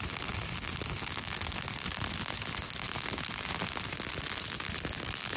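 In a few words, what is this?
brush fire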